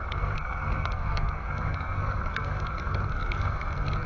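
Boat engine running as a steady low rumble, under the rush of wind and breaking waves in heavy seas, with scattered sharp ticks.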